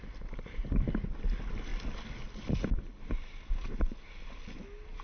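Splashing and irregular thuds of a runner scrambling through a muddy water pit and out onto a wet mud track, the loudest thuds about one, three and four seconds in.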